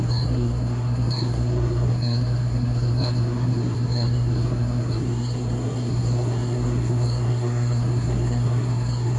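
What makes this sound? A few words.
cricket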